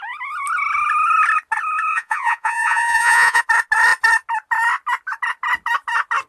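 Red junglefowl hen cackling: one long drawn-out call, then a long run of short, rapid notes that stops abruptly about a second before the end.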